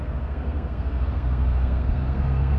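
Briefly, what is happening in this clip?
Car-carrier semi truck's diesel engine running with a steady low hum as the loaded rig moves slowly along the road.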